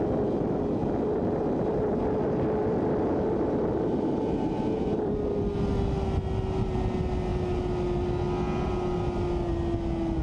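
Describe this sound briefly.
Honda CBR1000RR Fireblade's inline-four engine running hard from the rider's seat at highway speed.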